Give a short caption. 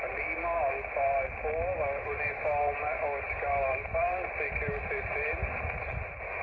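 Weak single-sideband voice from a distant amateur station coming out of a Xiegu X5105 transceiver's speaker on the 15-metre band, thin and narrow-sounding under a steady hiss of band noise.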